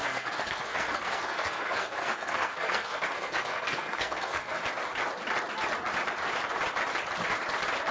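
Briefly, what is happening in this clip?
Theatre audience applauding: many hands clapping in a dense, steady, loud patter.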